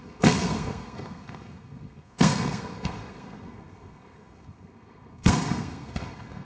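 Three fireworks bangs, roughly two and three seconds apart, each followed by a long echoing tail that fades away, with a few fainter pops in between.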